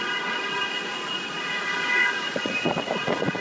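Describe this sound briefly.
Several car alarms sounding together, their held tones overlapping in a steady blare.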